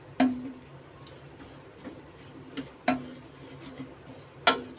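Spatula stirring grated coconut in an aluminium kadhai, knocking against the pan now and then: three sharp knocks, about half a second in, about three seconds in and near the end, each with a short ring from the pan, and softer taps and scrapes between.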